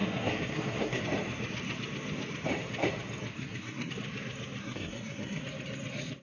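Passenger train pulling out of the station past the platform, its coaches rolling by with the wheels knocking over the rail joints. A few louder knocks come about two and a half seconds in, and the noise fades slowly as the train moves away.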